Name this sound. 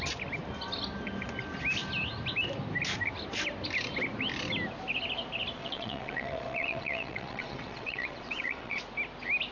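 pouring water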